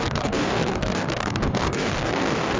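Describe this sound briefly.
Wind rushing over the microphone of a camera riding on a moving motorcycle, mixed with the ride's engine and road noise, as a steady loud rush.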